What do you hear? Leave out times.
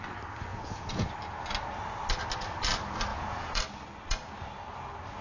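Metal clinking and rattling as a steel axle strap is fitted by hand onto carriage bolts at the axle.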